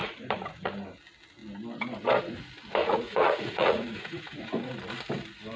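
A utensil scraping and tapping at the hot plates of an electric omelette maker, prising out an omelette that has stuck and not come out in one piece. It comes as a run of short scrapes, several in quick succession in the middle of the stretch.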